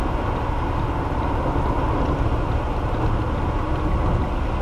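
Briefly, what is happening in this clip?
A car driving on the interstate: a steady low rumble of road and tyre noise, with no sharp events.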